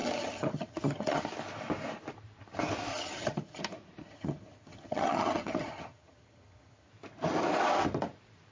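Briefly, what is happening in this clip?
Plastic Blu-ray cases being slid out of and pushed back into a tightly packed row on a wooden shelf, scraping against each other and the shelf.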